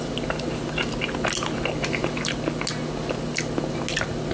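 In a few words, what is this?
chewing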